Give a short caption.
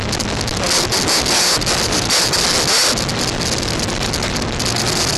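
Very loud wind rush on a leather-cased camera mounted on a moving Triumph Trophy motorcycle.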